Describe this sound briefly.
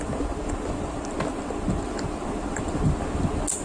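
Close-miked chewing and crunching of crispy fried strips, with irregular crackles and clicks.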